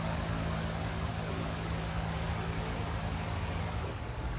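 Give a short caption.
An electric fan running steadily: an even rushing noise with a low, constant hum underneath.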